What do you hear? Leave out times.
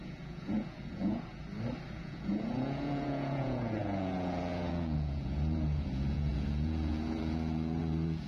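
Modified Daihatsu Taruna 4x4's engine revving as it drives through deep mud and water.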